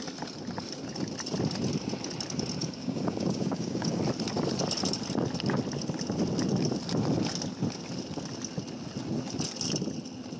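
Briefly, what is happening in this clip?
Mountain bike riding over a rough dirt and gravel trail.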